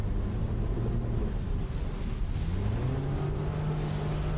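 Outboard motor of a fishing boat running at speed, its pitch rising about halfway through and then holding steady, with wind buffeting the microphone.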